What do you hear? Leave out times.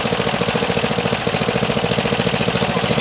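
Small engine of a skid-mounted fire pump unit running steadily.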